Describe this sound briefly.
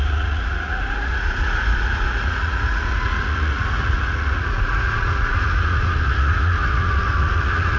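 Onboard sound of a go-kart running at race pace.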